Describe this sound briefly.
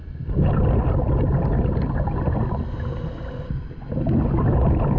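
Scuba diver breathing underwater through a regulator.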